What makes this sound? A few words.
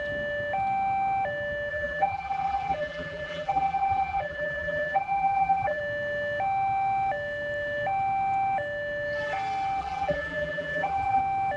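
level crossing alarm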